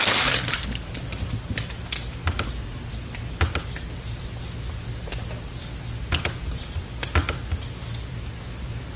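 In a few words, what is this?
card pack wrapper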